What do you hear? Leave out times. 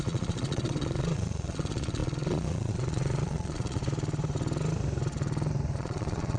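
Suzuki Raider 150's single-cylinder four-stroke engine, fitted with a Koso EVO 30mm carburetor, idling steadily while the carburetor's adjusting screw is turned to find the idle.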